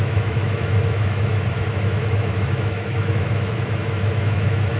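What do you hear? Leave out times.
Steady low hum under the sizzle of tomatoes cooking in a steel pan on a gas stove. A few sharp clicks come as tuna is scraped from a can into the pan with a wooden spoon.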